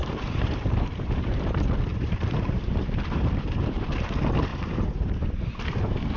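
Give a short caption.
Heavy wind rush on the camera's microphone from a mountain bike descending fast, mixed with the crunch and scattered rattling clicks of tyres and bike over loose gravel.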